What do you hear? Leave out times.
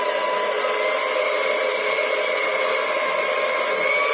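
Small benchtop metal lathe running while a drill bit in the tailstock chuck bores lengthwise into a wooden dowel.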